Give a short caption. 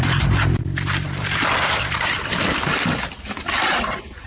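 Hand trowel scraping across wet, gravelly concrete in many short, irregular strokes as it spreads and smooths the fresh pour.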